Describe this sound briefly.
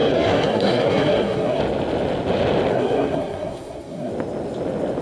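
Wind rushing over the microphone of a camera on a moving road bicycle, a steady noise mixed with tyre sound on tarmac.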